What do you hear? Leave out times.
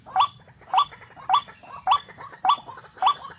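White-breasted waterhen calling.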